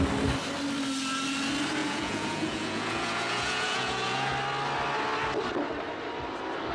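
Aston Martin Valkyrie AMR Pro's naturally aspirated 6.5-litre Cosworth V12 launching and accelerating hard down a drag strip, its note climbing steadily, with a brief break about five and a half seconds in.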